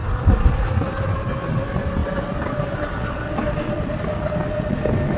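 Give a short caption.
Electric bike motor whining while riding.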